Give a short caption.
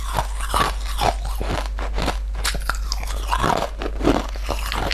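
Chunks of ice being bitten and chewed close to the microphone: a dense, irregular run of crisp crunches and cracks that keeps going throughout.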